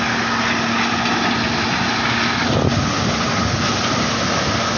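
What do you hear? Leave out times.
Maize thresher running under load as cobs are fed up its elevator into the threshing drum: a dense, steady mechanical clatter of cobs being shelled.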